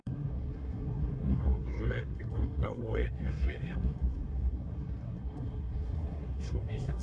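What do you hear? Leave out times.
Steady low drone of a truck's engine and tyres on the highway, heard inside the cab.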